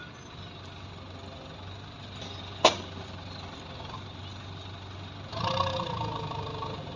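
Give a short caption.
JCB backhoe loader's diesel engine idling with a steady low hum.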